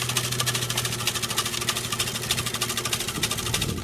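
BOSS TGS 600 tailgate salt spreader working behind a slow-moving pickup truck: a steady hum from the truck and the spreader's spinner motor, with a fast, dense crackle of rock salt flung by the spinner onto the asphalt.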